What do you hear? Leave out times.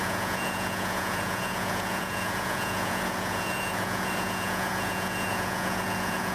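Heavy earthmoving machine's diesel engine running steadily under a reversing alarm beeping at an even pace.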